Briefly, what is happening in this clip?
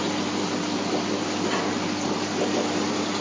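Aquarium water circulating: a steady trickle and bubbling from the filter return and aeration, over a steady low hum.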